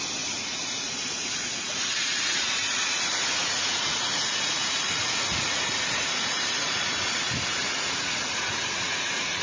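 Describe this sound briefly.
Refrigerant gas hissing out of an air conditioner's refrigerant line as the freon is let out, with a thin high whistle that slowly falls in pitch.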